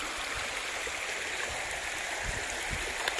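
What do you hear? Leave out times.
Bzyb mountain river rushing over its stony bed in a steady, even rush, with gusts of wind buffeting the microphone now and then.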